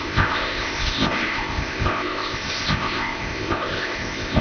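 Victorian Railways R class steam locomotive R761, hissing steam from around its cylinders while it turns slowly on a turntable: a continuous steady hiss over a low rumble.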